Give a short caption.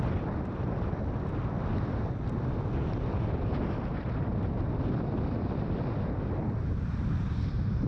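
Steady wind noise on the microphone of a moving Royal Enfield Classic 500, with the bike's single-cylinder engine running underneath and tyres on a wet road.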